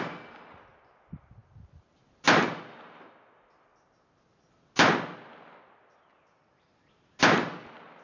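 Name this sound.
pistol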